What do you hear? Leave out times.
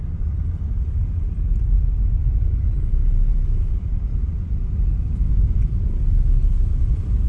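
Low, steady rumble of slow, congested road traffic of cars and motorbikes.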